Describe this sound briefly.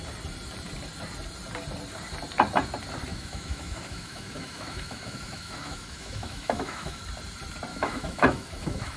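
Fowler steam roller in steam.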